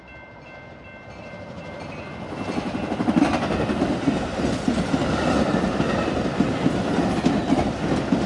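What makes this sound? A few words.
train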